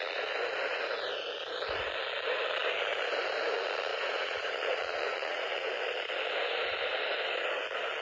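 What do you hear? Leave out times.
Midland NOAA weather radio giving out a steady static hiss with no clear speech coming through, with a few faint low bumps.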